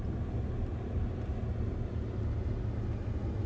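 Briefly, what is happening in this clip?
Steady low rumble of a car, heard from inside its cabin.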